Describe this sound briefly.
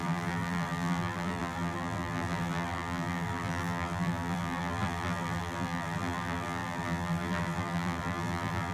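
Large engine running steadily at constant speed, an even mechanical hum with no break or change in level.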